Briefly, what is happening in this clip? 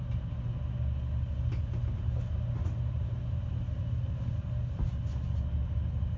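Steady low machinery drone of a ship's engines, with a few faint knocks scattered through it.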